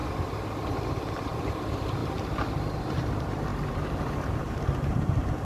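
Vehicle driving along a road: a steady low rumble of engine and tyres, with wind buffeting the microphone.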